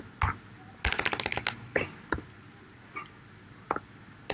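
Typing on a computer keyboard: a quick run of keystrokes about a second in, then a few scattered single key taps.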